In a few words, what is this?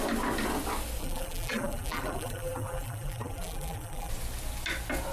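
stir-frying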